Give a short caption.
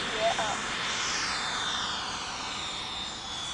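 The 120 mm electric ducted fan of an HSD Jets T-33 model jet, under takeoff power as it lifts off and climbs away. It makes a high whine over a rushing hiss that slowly falls in pitch and fades as the jet pulls away.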